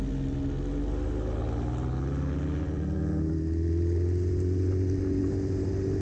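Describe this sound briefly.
Sport bike's inline-four engine idling steadily, its note wavering.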